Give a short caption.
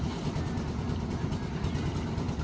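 Concrete mixer's engine running steadily under load.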